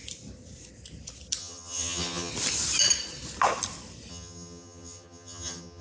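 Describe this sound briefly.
Hands kneading and pressing Play-Doh: soft squishes and rustles with scattered small clicks and taps.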